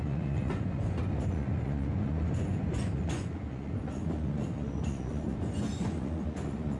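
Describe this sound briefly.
Class 56 diesel locomotive's Ruston Paxman V16 engine running with a deep, throbbing drone, over many sharp clicks and knocks from the track.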